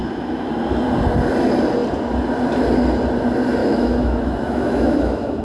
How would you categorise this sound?
Sound effects > Vehicles